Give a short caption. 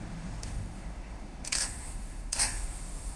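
Emergency vehicle siren wailing.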